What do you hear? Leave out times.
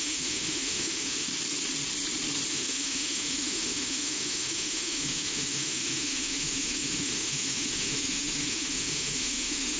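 Electric star roller running, its drum turning and tumbling dry rice puffs with a steady rustle over the motor's hum.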